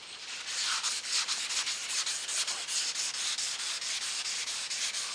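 Hand sanding block with 400-grit wet sandpaper rubbed back and forth over primer on a car body panel, a rhythmic wet hiss with quick, even strokes. It is block sanding the guide coat off the primer before paint.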